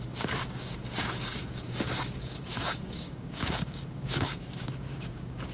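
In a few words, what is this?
trading cards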